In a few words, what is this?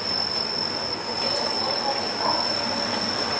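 whine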